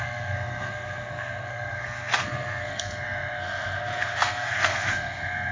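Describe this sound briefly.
Electric hair clippers running with a steady buzz as they cut through a full beard, with a few short clicks along the way.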